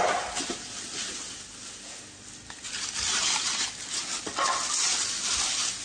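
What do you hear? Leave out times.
Unpacking sounds: a plastic bag rustling and foam packing inserts and cardboard being handled, with scattered clicks and knocks.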